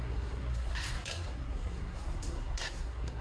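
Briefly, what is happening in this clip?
A steady low rumble with a hiss over it, and a few sharp clinks of tableware scattered through.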